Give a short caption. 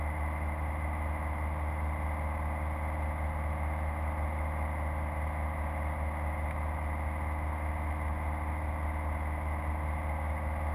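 Light single-engine airplane's piston engine and propeller droning steadily in flight, heard from inside the cabin.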